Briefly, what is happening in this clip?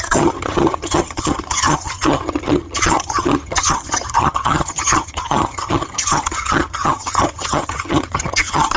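Hard ice cubes being bitten and chewed.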